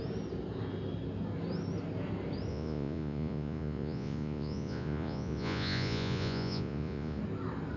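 A bird chirping: short notes that rise and fall, repeated roughly once a second over a steady low hum, with a brief burst of hiss about five and a half seconds in.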